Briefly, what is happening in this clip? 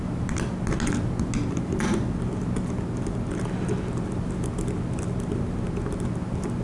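Hex screwdriver turning and tightening small machine screws into a metal planetary gearbox: scattered light clicks and taps of the steel tool against the screw heads and aluminium housing, in small clusters, over a faint steady hum.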